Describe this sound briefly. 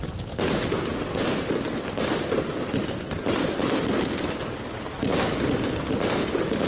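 Pyroland Hairforce One, a 64-shot 30 mm gold compound firework battery, firing.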